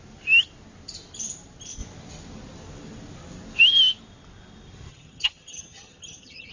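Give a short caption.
Rose-ringed parakeet calling.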